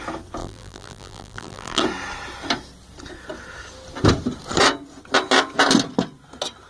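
Handling noise from a metal military anemometer-wind vane unit being moved around in its storage case. A brief rustle at first, a couple of single clicks, then a quick run of about eight sharp clicks and knocks a little past the middle.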